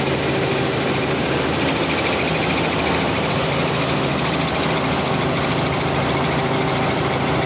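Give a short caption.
Helicopter engine and rotor noise heard inside the cabin, a steady drone with a steady hum, as the helicopter comes in low over the runway to land.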